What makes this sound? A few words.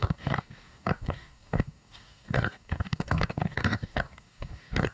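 camera handling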